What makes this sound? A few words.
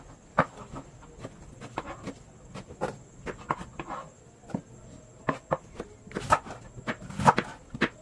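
kitchen utensils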